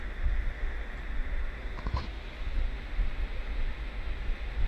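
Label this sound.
room noise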